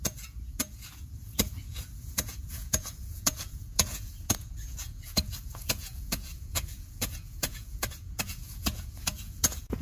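A long-handled, flat-bladed digging bar striking hard, dry soil over and over, about two sharp blows a second.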